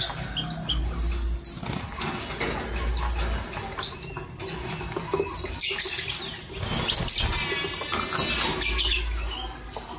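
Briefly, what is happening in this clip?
Caged Fischer's lovebirds giving short, sharp, high chirps now and then.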